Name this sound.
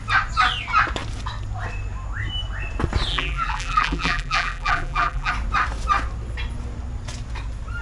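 fowl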